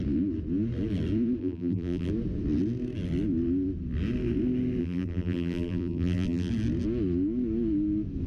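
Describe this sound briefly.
Four-stroke motocross bike engine at race pace, revving up and falling back again and again as the rider works the throttle and shifts gears.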